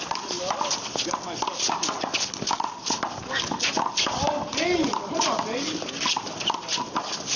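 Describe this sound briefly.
One-wall handball rally: a small rubber ball slapping sharply and often off players' hands, the wall and the hard court, with the quick footsteps of players running.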